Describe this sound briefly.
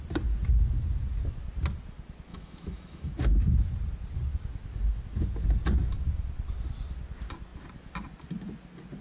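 Plastic clicks and knocks of a Dodge TIPM fuse box being unlatched from its mount with a flat-blade screwdriver and lifted and shifted about in the engine bay.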